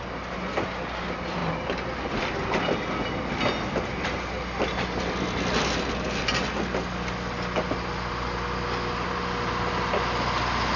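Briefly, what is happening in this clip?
Passenger coaches and a caboose rolling slowly past on the rails, wheels clicking over the rail joints.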